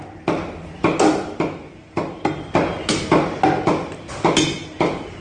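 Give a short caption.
Heavy butcher's cleaver chopping goat meat and bone on a wooden chopping block.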